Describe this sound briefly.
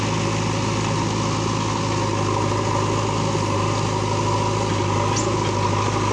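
JCB backhoe loader's diesel engine running steadily at a constant speed, a low even drone that hardly changes.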